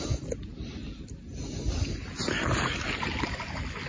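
Close handling noise: wet landing-net mesh and a carp being rustled and shifted, with small clicks and one heavier knock about two and a half seconds in.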